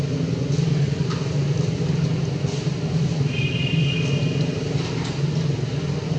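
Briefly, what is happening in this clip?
Steady low rumble of an engine running.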